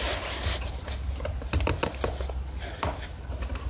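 Close handling noise: rustling, then a few light clicks and one sharp click about three seconds in, over a low steady hum.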